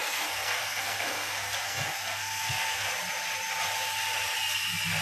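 Plastic-pellet mixer running with a steady low hum and a thin whine, while mixed plastic pellets pour from its discharge chute into a woven sack with a steady hiss.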